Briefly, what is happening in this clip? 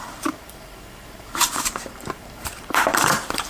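A hard plastic snap-on lid being handled and pulled off a plastic drink cup: scattered clicks and crackles.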